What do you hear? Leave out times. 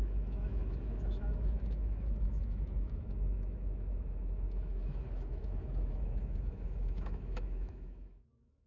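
A car driving on a sandy, unpaved desert track: steady engine and tyre noise with a heavy deep rumble.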